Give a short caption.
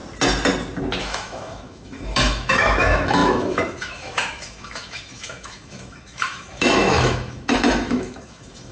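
Ceramic plates and bowls clinking and knocking against each other and a stainless steel sink as dishes are washed by hand.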